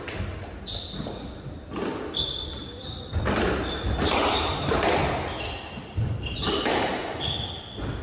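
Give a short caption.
Squash rally: a squash ball struck by rackets and smacking off the court walls in quick, irregular knocks that echo around the court, with shoes squeaking on the wooden floor.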